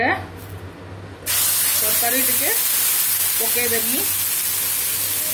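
Hot butter on a flat tawa bursting into a loud, steady sizzle about one and a half seconds in, as bhaji is dropped onto the pan to fry.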